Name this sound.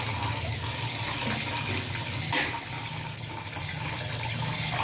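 water tap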